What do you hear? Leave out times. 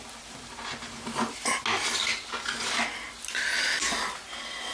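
Metal hand scraper scraping old wax off a toilet closet flange and the wood floor around it, in irregular strokes with sharp clicks and clatters of the blade.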